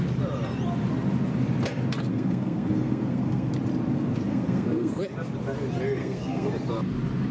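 Busy supermarket ambience: indistinct background voices over a steady low hum, with a couple of sharp clicks about one and a half seconds in.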